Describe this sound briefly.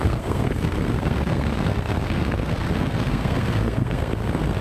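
Heavy wind rushing over the onboard microphone of a multirotor drone in flight, mixed with the steady buzz of its motors and propellers.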